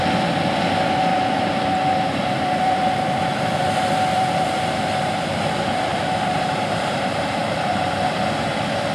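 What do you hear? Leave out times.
AGCO Gleaner S77 combine running under load while harvesting corn: a steady drone of engine and threshing machinery with a high whine through it. It slowly fades as the combine moves away.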